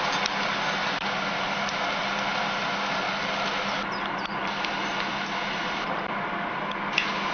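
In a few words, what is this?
noise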